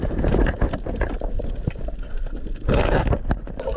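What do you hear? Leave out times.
Water noise around a diver's camera in the sea.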